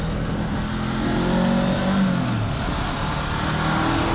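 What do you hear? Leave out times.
Honda CB500F 2021's 471 cc parallel-twin engine accelerating hard, heard from the rider's seat. Its pitch climbs and drops back at each upshift, several times, over a rush of wind noise.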